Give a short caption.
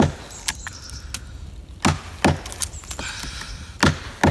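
A wooden mallet striking the spine of a knife, driving the blade into a dead log.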